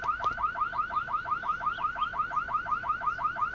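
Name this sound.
car alarm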